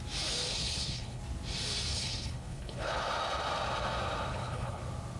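A woman's physiological sigh: a long inhale through the nose, a shorter second inhale on top of it, then a long exhale through the mouth that fades away. It is a breathing exercise meant to calm the nervous system.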